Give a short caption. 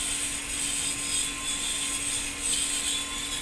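Taig Micro Mill's spindle running with the cutter milling into a wooden sign blank, a steady high whine with hiss.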